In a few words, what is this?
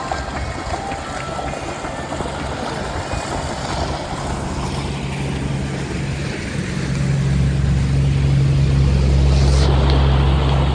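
engine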